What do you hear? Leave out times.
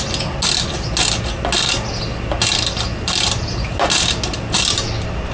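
Ratcheting screwdriver clicking as screws are driven into a metal license plate bracket.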